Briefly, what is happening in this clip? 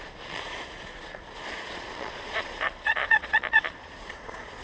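XP Deus metal detector giving short beeping target signals as its coil sweeps over dry leaf litter.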